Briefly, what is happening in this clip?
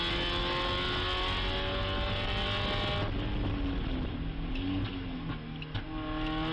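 Race car engine heard from inside the cockpit at full throttle, its pitch climbing in long sweeps and dropping sharply several times as the driver shifts gears and lifts.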